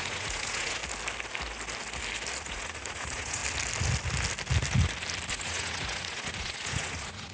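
Potato wedges frying in oil in a cast-iron kazan: a steady sizzle with crackle. A few soft low thumps come about halfway through, and the sizzle fades near the end.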